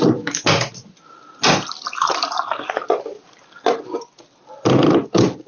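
A glass-paned wooden door being opened and gone through: a handful of sharp knocks and clatters, spread out, with two of the loudest close together near the end.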